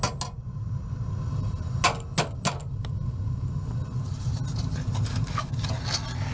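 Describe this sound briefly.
Gas water heater's main burner firing with a steady low rumble.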